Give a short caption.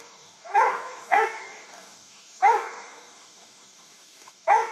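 A cur squirrel dog barking treed at a squirrel up a tree: about nine sharp single barks at uneven spacing, each trailing off.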